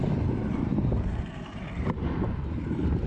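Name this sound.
scooter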